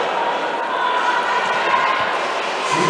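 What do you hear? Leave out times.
Roller derby pack play on a sport-court floor: a steady rush of many roller skate wheels rolling, with a few dull knocks of skates and bodies in the hall.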